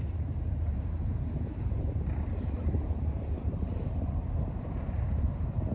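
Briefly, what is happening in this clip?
Steady low rumble, with no clear pitch and no distinct events.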